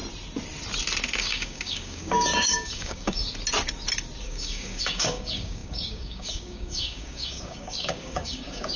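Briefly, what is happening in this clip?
Clunks and knocks of a car wheel being hung back on its hub and its wheel nuts fitted.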